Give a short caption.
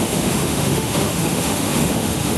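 Motorcycle engine running steadily while riding, heard from on the bike, with a constant rush of road and wind noise over it.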